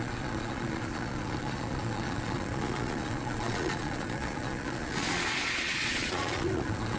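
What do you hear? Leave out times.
Drill press motor running steadily while a hole saw cuts round holes in a panel.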